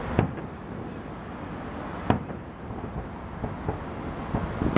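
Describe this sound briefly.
Aerial firework shells bursting.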